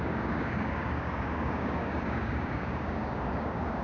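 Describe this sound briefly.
Road traffic on a city street: vehicles passing, their engine and tyre noise swelling and fading several times over a steady background hum.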